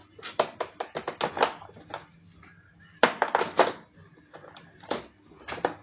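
A screwdriver clicking and knocking against the plastic housing of a Samsung canister vacuum cleaner as screws are turned: a run of irregular small clicks and taps, bunched in a few clusters with short pauses between them.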